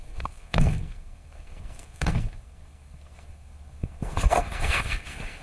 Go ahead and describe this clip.
jump land wood
Jumping and landing on wood floor. Recorded on an Olympus LS-P4.